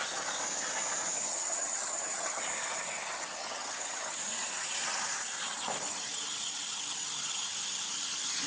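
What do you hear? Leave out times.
CNC plasma cutter torch cutting sheet metal: a loud, steady hiss from the plasma arc.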